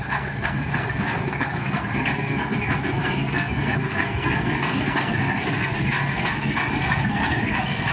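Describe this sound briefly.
Bizon Z056 combine harvester with a Renault engine, running steadily under load while harvesting wheat.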